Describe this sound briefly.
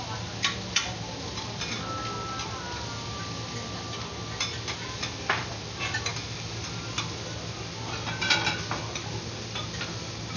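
Food sizzling on a flat-top teppan griddle, with frequent sharp clicks and scrapes of metal spatulas against the hot steel. A steady low hum runs underneath.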